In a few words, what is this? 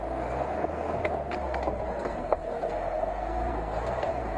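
car engine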